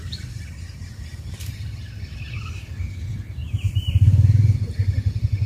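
A spinning fishing reel being cranked against a hooked fish, a low rhythmic rattle that swells about three and a half seconds in and then keeps an even pulse. Birds chirp faintly.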